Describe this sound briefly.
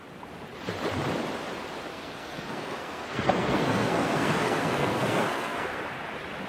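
Ocean waves breaking and washing in, a rushing hiss that swells and falls back.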